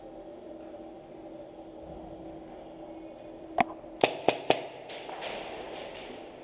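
Airsoft guns firing a quick string of sharp cracks about three and a half seconds in: four loud shots within about a second, followed by three fainter ones. A steady hum runs underneath.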